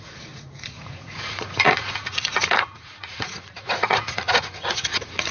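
Pokémon trading cards being handled and flicked through over a wooden table: a run of quick clicks, flicks and taps, loudest about one and a half seconds in.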